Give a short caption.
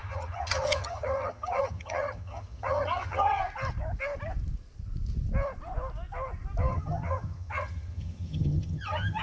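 A pack of beagles baying on the trail of a freshly jumped rabbit.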